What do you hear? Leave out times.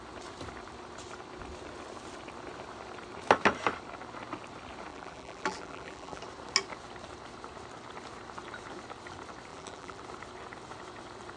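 Pot of kimchi hot pot simmering, with a steady bubbling. Over it come a few light clicks and knocks of chopsticks and tableware.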